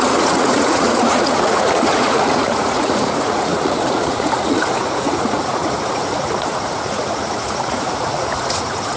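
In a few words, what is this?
stream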